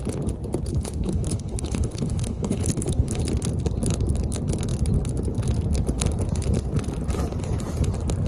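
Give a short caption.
Campfire of split wood and kindling catching and burning.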